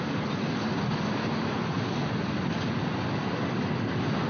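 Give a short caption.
Double-stack intermodal container train rolling past: the steady rolling noise of loaded well cars' steel wheels on the rails.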